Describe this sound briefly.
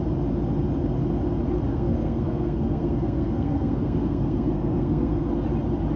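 Cabin noise inside a Boeing 737-700 airliner in flight: a steady low rumble of airflow and its CFM56-7B engines, even throughout.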